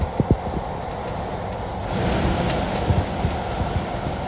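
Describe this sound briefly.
Road noise heard inside a moving vehicle on a wet freeway: a steady low rumble with tyre hiss from the wet pavement.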